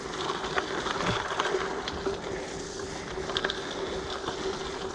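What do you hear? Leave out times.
Giant Fathom mountain bike ridden along a dirt forest trail.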